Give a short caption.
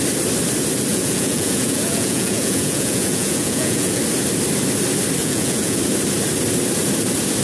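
Steady rush of a waterfall pouring into its pool.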